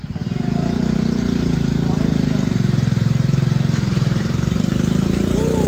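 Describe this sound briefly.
A vehicle engine running close by.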